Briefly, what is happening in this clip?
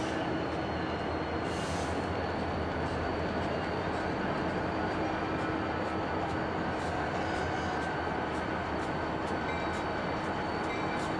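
EMD SD70ACe diesel-electric locomotives running as they move slowly while switching.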